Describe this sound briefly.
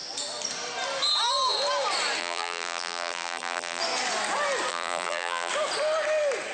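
Basketball game in a gym: the ball bouncing on the court amid the voices of players and spectators.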